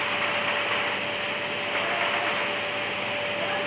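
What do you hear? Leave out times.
Steady hum of running factory machinery on a door-panel laminating line, with one constant mid-pitched tone. A few short wooden knocks come as door frames and veneer skins are laid onto the roller table.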